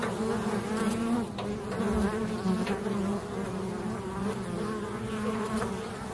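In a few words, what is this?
bee swarm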